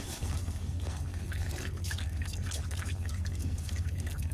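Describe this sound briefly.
Herring being swished around by hand in a bucket of water, with small splashes and trickling water.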